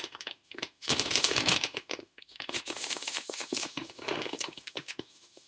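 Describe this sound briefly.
A sterile needle's paper-and-plastic peel pack being torn open.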